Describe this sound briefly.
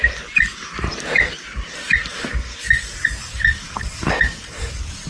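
Applicator pad of a rain-repellent glass coating bottle squeaking as it is dragged across a car windshield in strokes.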